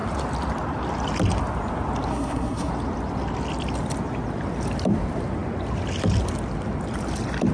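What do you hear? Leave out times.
Kayak being paddled across a lake.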